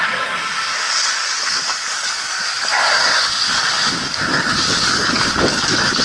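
Mountain bike riding fast down a trail covered in dry leaves: a steady hiss of tyres over leaves and dirt, with rattles and knocks from the bike over bumps that grow more frequent in the second half, heard through a helmet-mounted action camera.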